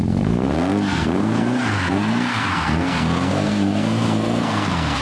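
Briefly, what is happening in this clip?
Nissan 240SX (S13) engine revving up and down again and again as the car slides around a wet driveway.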